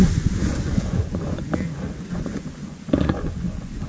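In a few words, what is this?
wind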